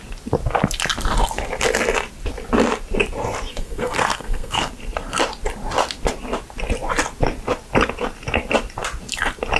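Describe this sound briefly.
A person eating Hong Kong egg waffle: crisp bites and chewing in an irregular run of crunches.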